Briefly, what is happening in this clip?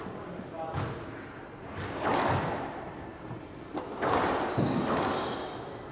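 Squash rally: the ball struck by racquets and hitting the court walls, repeated sharp hits echoing in the enclosed court.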